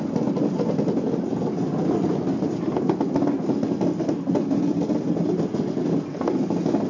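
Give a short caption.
Steady low rumble of a British Rail Class 60 diesel locomotive's engine idling at the head of a freight train of tank wagons that has drawn to a stand at a red signal.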